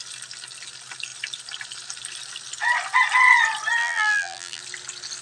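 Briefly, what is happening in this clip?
Oarfish pieces deep-frying in a pan of hot oil, a steady sizzling crackle.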